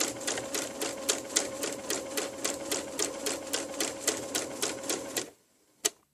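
Domestic electric sewing machine stitching through fabric pieces at a steady speed, about six needle strokes a second over a steady motor hum. It stops about five and a half seconds in, and a single click follows.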